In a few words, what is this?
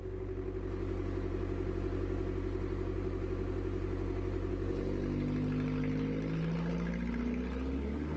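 car engine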